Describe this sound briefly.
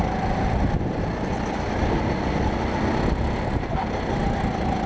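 Go-kart engine running at race pace on a Sodi rental kart, its pitch rising and falling with the throttle over a steady low rumble.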